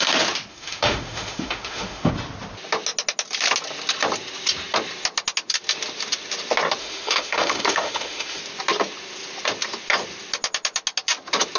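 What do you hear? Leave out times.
Pry bar working on a camper's rotten plywood subfloor: repeated sharp knocks, scraping and cracking of wood as the boards are levered up.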